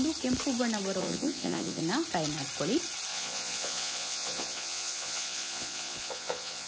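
Chopped onions sizzling steadily in hot fat with cumin seeds in a pot, stirred with a wooden spatula, with a few light taps of the spatula.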